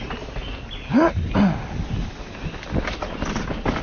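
Mountain bike rattling and knocking as it rides over rough downhill trail. A little over a second in come two short vocal whoops, the first rising in pitch and the second falling; they are the loudest sounds.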